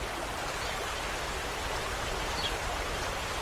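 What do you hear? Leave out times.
Steady rush and burble of a stream spilling over a row of small cascades into a pool.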